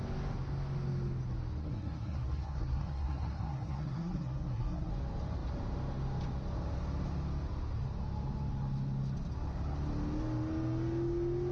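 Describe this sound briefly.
Mazda Miata race car's swapped GM LS V8, heard from inside the cabin while lapping hard: the engine revs repeatedly rise under acceleration and fall away on shifts and braking, several times over.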